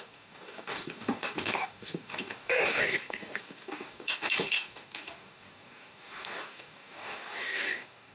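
A cat clawing and pawing at a sisal-rope scratching post: irregular scratching and knocking, with a louder clatter about two and a half seconds in.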